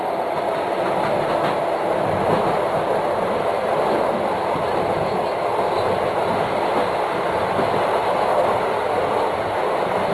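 Train running on the rails, a steady rumble of wheel and track noise with one sharp click about one and a half seconds in.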